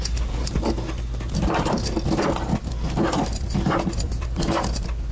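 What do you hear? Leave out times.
Kitchen knife cutting raw tilapia fillets on a wooden cutting board: irregular taps and clicks of the blade meeting the board, with glass bangles clinking on the cook's wrist, over a low steady hum.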